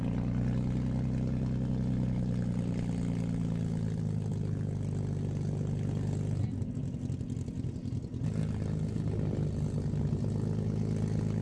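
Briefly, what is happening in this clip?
P-51D Mustang's Packard Merlin V-12 piston engine running steadily as the fighter taxis.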